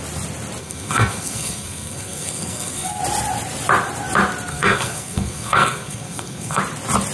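Kitchen knife slicing shallots on a plastic cutting board: sharp knocks of the blade against the board, about seven in all, unevenly spaced, with most of them in the second half.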